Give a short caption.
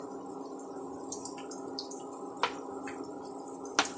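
Malpua shallow-frying in ghee.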